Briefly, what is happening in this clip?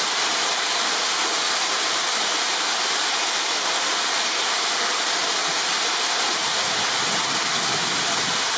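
Steady rush of running water, unbroken, with a slowly shifting low rumble under it.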